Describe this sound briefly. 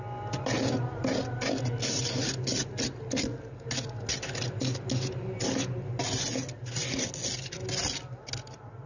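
Kitchen knife scraping thick, soft frost off the inside walls of a freezer.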